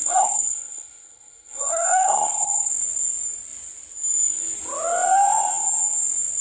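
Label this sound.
owl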